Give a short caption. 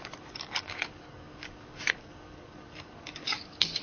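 Small white cardboard boxes being picked up and handled.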